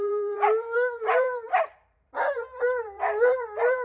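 Alaskan malamute howling: a long held note that wavers and breaks off about two seconds in, then, after a short pause, a run of quick wavering "woo-woo" howls, about three a second.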